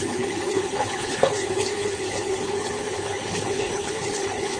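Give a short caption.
Water running steadily from a tap in a thin stream into a sink basin.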